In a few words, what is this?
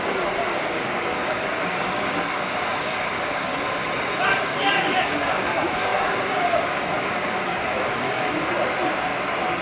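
ambient noise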